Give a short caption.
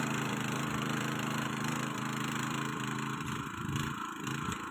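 Walk-behind rotary power tiller with a small petrol engine running under load while its rotary tines churn dry, stubbly soil.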